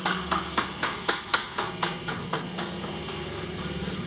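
Hammer blows on metal, about four a second, stopping about two seconds in, over a steady machine hum.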